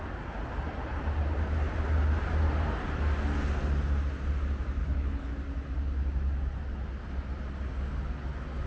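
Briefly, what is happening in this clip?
Steady road traffic of cars and a coach: a constant wash of tyre and engine noise with a deep rumble.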